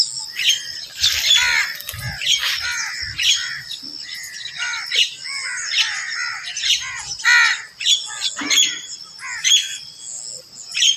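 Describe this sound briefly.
Many birds chirping and calling, short calls following one another without a break, over a steady high-pitched whine.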